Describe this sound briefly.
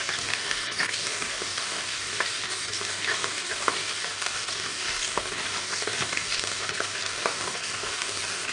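Flour-dredged squid rings deep-frying in hot oil: a steady crackling sizzle, with frequent sharp little pops and clicks.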